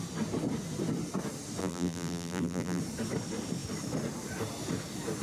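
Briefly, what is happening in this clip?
Steam locomotive working.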